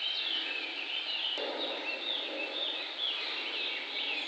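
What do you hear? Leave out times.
Small birds chirping and twittering in quick, overlapping calls.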